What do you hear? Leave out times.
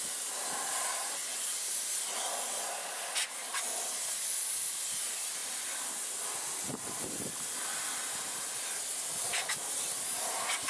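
Spray foam insulation gun hissing as it sprays polyurethane foam onto a wall, a steady high hiss that grows denser.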